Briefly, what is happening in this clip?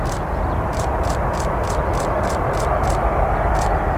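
Boeing 787 jet engines heard across the airfield as the airliner lands and rolls out on a wet runway.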